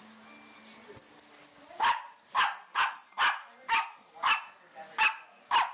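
A dog barking eight times in quick succession, about two barks a second, in excited play while chasing a laser dot. The barks start about two seconds in.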